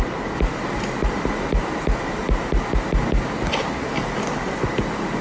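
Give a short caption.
Stylus tip tapping and clicking on a tablet's glass screen during handwriting.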